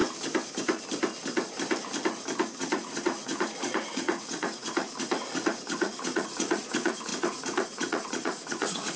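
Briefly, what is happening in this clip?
Several small Stuart model steam engines running together off one boiler: a fast, even clatter of exhaust beats and working valve gear and cranks.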